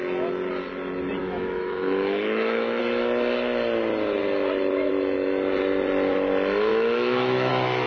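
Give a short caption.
Engine of a single-seat ultralight gyrocopter droning in flight, its pitch swinging up and down several times as the throttle or its distance changes.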